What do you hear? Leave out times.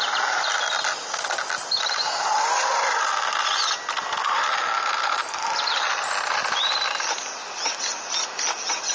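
Ultima DB RC buggy's Ezrun 8.5T brushless motor whining, its pitch rising and falling with throttle.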